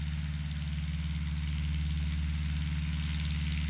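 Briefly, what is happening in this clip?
Aeronca L3's 65 hp Continental four-cylinder engine and propeller at takeoff power on a grass-strip takeoff run.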